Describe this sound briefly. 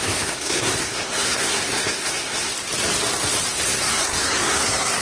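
Clear cellophane wrap crinkling and rustling as it is gathered up by hand around a tray of sweets, a dense crackle of small clicks throughout.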